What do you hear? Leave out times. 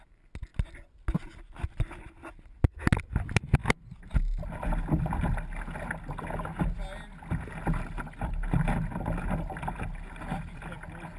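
Water splashing and sloshing over a paddled kayak's bow and against the camera's waterproof housing, heard muffled, in uneven surges with a heavy low rumble.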